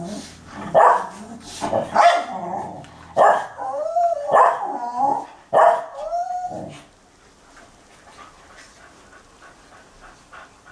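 Puli dogs at play barking five times, about once a second, several barks drawing out into a wavering, whine-like tail; after that, faint rhythmic panting.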